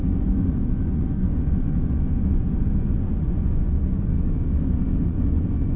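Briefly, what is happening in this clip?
Airbus A330-900neo's Rolls-Royce Trent 7000 turbofan engines heard from inside the cabin.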